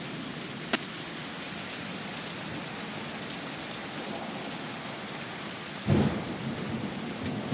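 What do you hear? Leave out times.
Torrential downpour: heavy rain pouring steadily.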